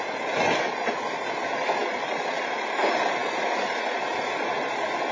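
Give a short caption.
Garbage truck's engine running steadily while its automated side-loader arm lifts and empties a wheeled trash cart, with clanks and knocks of cart and machinery.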